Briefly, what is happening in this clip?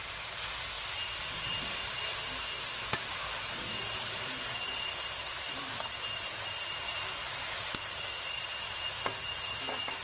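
Mushrooms frying in a hot pan: a steady sizzling hiss, with occasional light scrapes and clicks as they are stirred.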